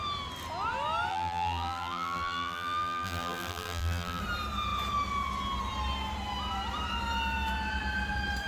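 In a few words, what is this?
siren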